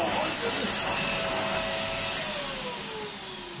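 Numatic Henry HVR160 vacuum cleaner, fitted with a replacement motor, running with a steady hiss and high whine. A little over two seconds in it is switched off, and its pitch falls steadily as the motor winds down.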